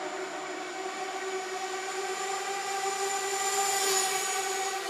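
Small nitro engine of a Kyosho Fazer FXX radio-controlled car held at high throttle, a steady high-pitched buzz through its exhaust that swells about four seconds in and eases off near the end.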